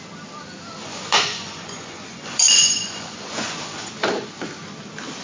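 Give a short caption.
Sharp metal clinks and knocks as a Multifix quick-change tool post and its fittings are worked loose and lifted off a lathe's compound slide.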